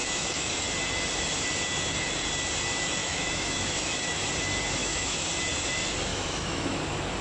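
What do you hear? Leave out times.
An electric motor running steadily: a high, even whine over a loud hiss.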